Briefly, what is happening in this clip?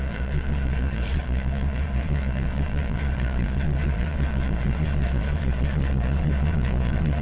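A lashup of Norfolk Southern diesel-electric locomotives, led by an EMD SD70ACe, hauls a freight train toward the listener. Their engines give a deep throbbing rumble, with wheels running on the rails, and the sound grows steadily louder as the train approaches.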